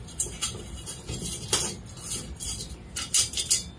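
Light metal clicks and clinks as small metal tubes are fitted by hand into the holes of a jet engine combustor flame tube: a handful of separate sharp clicks, several close together near the end.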